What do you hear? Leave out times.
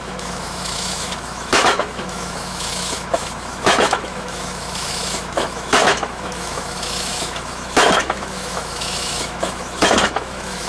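Tractor engine running steadily while the tractor-mounted post driver stands ready.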